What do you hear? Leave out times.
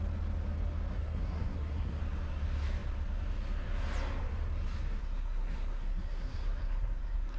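Hyundai coach's engine and road noise heard from the driver's seat while cruising: a steady low rumble with a constant engine drone.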